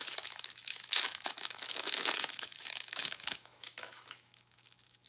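Foil wrapper of a Magic: The Gathering Jumpstart booster pack crinkling and tearing as it is pulled open by hand, dying down about three and a half seconds in.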